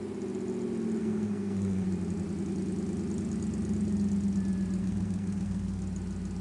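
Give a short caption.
BMW E38 740iA's M62B44 4.4-litre V8, exhaust running with the rear mufflers removed: revved up and down several times.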